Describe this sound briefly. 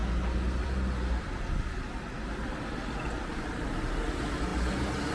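Street traffic: motor vehicles running and passing, their engine rumble swelling and fading.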